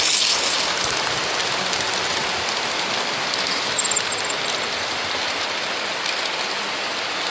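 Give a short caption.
Märklin HO-scale model train running along the track, a steady rolling hiss and rattle from its wheels and pickup shoe.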